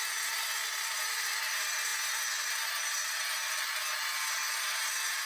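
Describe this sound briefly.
Handheld rotary tool grinding out an intake runner port in a cast-aluminium GT40 lower intake, a steady hissing grind with no let-up.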